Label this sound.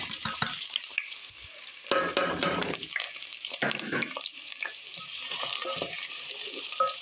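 frying vegetables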